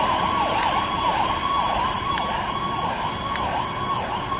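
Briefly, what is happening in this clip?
Ambulance siren on a fast yelp.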